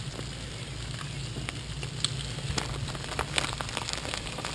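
Butter and fish juices sizzling in a foil tray on a hot gas grill, with scattered small pops and crackles over a low steady hum.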